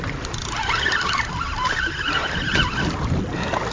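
Wind rumbling on the microphone over choppy sea water washing against a fishing boat's hull: a steady, moderate noise.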